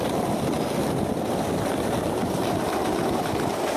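Skateboard wheels rolling over rough concrete, a steady, even rumble.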